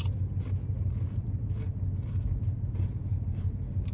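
Tortilla chips crunching as they are bitten and chewed, in short irregular crunches, over the steady low rumble of the Ford E-350 camper van's engine running.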